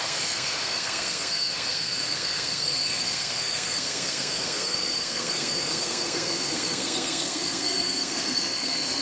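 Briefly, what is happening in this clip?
Modified pulling tractor at full power during a pull.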